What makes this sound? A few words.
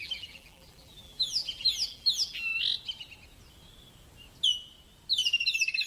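animal calls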